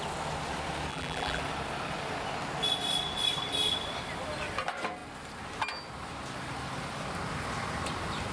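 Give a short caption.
Road traffic.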